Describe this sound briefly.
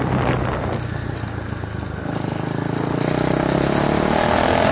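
Onboard a single-cylinder KTM Duke motorcycle at speed: heavy wind noise on the camera microphone over the engine.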